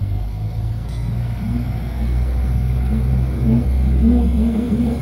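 Northern Class 195 diesel multiple unit moving along the platform, its underfloor diesel engine giving a steady low drone. From about one and a half seconds in, a pulsing engine tone joins it and the sound grows louder as the unit passes.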